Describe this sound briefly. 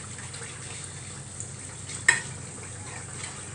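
Milk being poured from a measuring cup into a hot pan of butter-and-flour roux, a soft steady liquid sound.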